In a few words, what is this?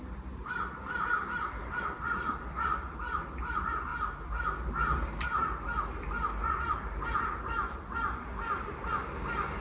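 bird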